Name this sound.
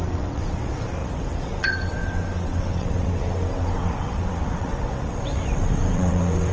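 metal ding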